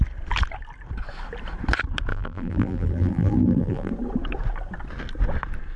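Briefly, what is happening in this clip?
Underwater sound through a GoPro's waterproof housing: muffled rushing and gurgling of moving water.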